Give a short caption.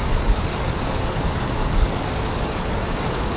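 Shallow river running over stones: a steady, even rush of water, with a continuous high chirping of insects over it.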